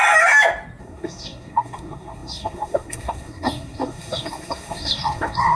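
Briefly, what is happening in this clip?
Domestic chickens clucking.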